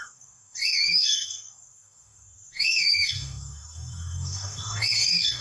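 Lory (nuri) giving three shrill, whistled calls about two seconds apart, each rising and falling in pitch. It is the soft, rolling call used as a lure to set other lories calling. A low rumble underlies the second half.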